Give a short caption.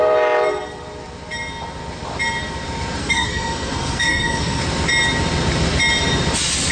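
Amtrak GE Genesis P42DC diesel locomotive sounding its Nathan K5LA five-chime horn.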